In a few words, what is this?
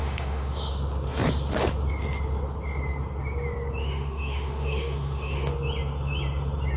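bird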